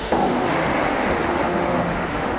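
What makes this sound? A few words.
machine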